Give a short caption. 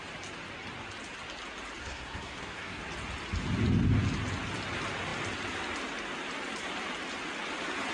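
Heavy tropical rain falling steadily throughout, with two rolls of thunder.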